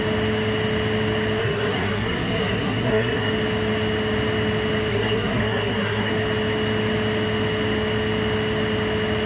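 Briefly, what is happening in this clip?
Steady hiss with a constant low hum and a few held tones, unchanging throughout, with no distinct events.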